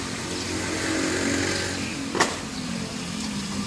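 Electric swing-gate openers running as two large metal gate leaves swing open: a steady motor hum, with a sharp click about two and a half seconds in.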